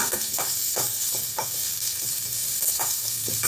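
Sliced onions sizzling in hot oil in an aluminium kadai, stirred with a slotted metal ladle that clinks and scrapes against the pan a few times.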